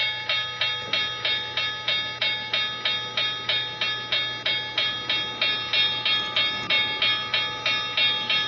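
Model railroad crossing signal's bell ringing steadily, about two and a half dings a second, while the gates are down. Under it, a LEGO train runs past with a low rumble.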